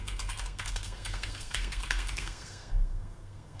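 Typing on a computer keyboard: a quick run of keystrokes that stops a little under three seconds in.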